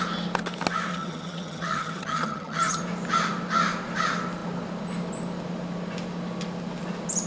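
A crow cawing: a run of about eight caws, roughly two a second, stopping about four seconds in. It is the large predator whose calls drive the chickadees from the feeder.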